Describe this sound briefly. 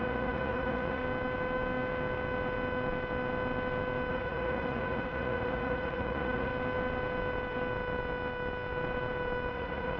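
Steady electrical buzz: one constant droning tone with a ladder of overtones over an even hiss, unchanging throughout. This is the kind of noise carried on the audio channel of an analog FPV video link.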